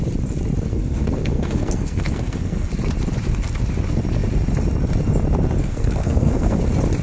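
A taxi driving over a rough dirt road: a steady low rumble of tyres and car, with wind buffeting the phone's microphone at the open window and scattered small knocks and rattles as the car bumps along.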